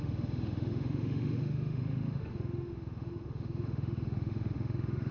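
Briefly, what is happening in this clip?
Motorcycle engine running steadily at riding speed, a constant low drone that eases off briefly a few times.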